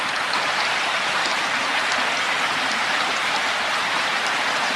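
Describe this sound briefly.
Light rain falling steadily, an even hiss with a few faint, sharper drop ticks scattered through it.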